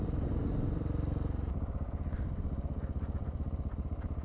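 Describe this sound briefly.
Motorcycle engine running as the bike slows down.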